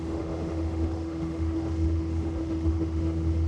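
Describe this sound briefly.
Motorboat engine running steadily under way, an even drone that holds one pitch.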